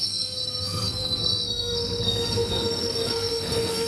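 Metrolink bilevel passenger cars rolling along a station platform, with a steady high-pitched squeal from the wheels over a low rumble.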